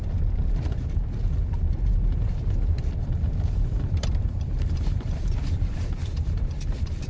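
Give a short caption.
Steady low rumble of a car driving slowly along a city street, heard from inside the car.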